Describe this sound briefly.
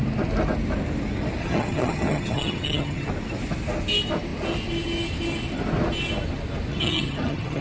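Inside the cab of a moving intercity coach: the engine and road noise run steadily.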